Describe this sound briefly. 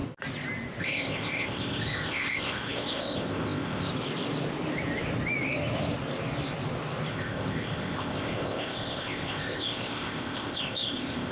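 Small songbirds chirping and warbling here and there over a steady outdoor background hiss.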